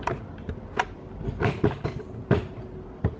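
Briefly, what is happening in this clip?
Small plastic grille clips on a Loren Sid Tufão pedestal fan being worked loose and taken off the grille rim.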